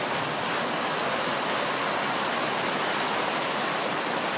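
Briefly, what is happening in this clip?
Rain falling steadily, an even hiss.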